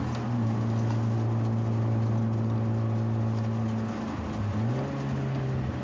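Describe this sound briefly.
Genesis Coupe's turbocharged 2.0-litre four-cylinder engine pulling through a winding drive at fairly steady revs.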